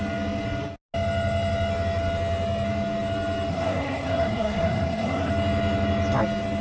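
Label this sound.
hum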